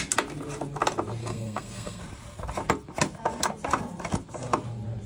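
Screwdriver working the terminal screw of a breaker's neutral wire: irregular small metal clicks and scrapes of the bit in the screw head, as the neutral connection is undone for inspection.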